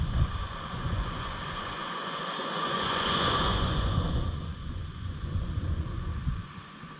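Wind buffeting the microphone in gusts, with a rush of hiss that swells to a peak about halfway through and then fades.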